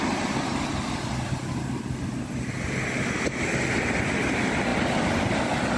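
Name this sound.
ocean waves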